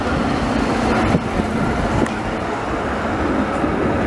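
Trams rolling past at close range on street track: a steady rumble of wheels on rails with a faint motor hum. Two sharp clicks, about a second apart, come near the middle.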